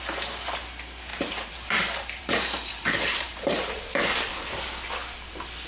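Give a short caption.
Wooden spoon stirring rotini pasta through a thick sour cream and salsa sauce in a large mixing bowl: irregular knocks and scrapes of the spoon against the bowl.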